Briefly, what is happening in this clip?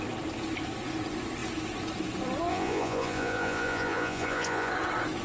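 Spoon scooping thin curry from a large aluminium pot into a ceramic bowl, the liquid splashing and dripping back, with a few light clinks of the spoon against the pot and bowl.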